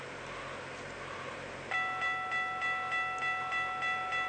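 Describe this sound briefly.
Railway level-crossing warning bell ringing in a steady, rapid pulse, warning of an approaching train.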